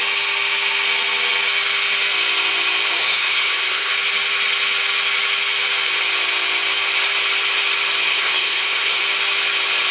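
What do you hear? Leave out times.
Drill press running steadily, its bit cutting through 2 mm aluminium sheet with an unchanging whine.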